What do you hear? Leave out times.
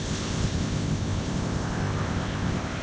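Heavy surf.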